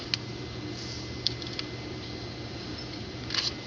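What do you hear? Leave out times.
Supermarket ambience.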